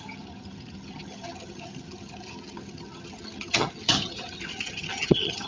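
Potato-and-egg tortilla frying quietly in a pan, with two sharp clatters of kitchenware about three and a half seconds in and a single knock near the end.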